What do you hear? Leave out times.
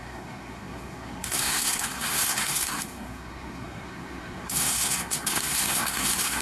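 Electric arc welding on the steel frame of a hand truck.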